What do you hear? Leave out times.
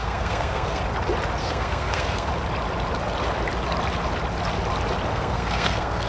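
Steady shoreline ambience: lough water lapping against rocks, with a low rumble of wind.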